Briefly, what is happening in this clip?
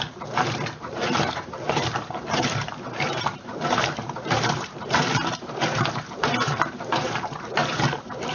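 Brastemp BWK15 top-load washing machine agitating.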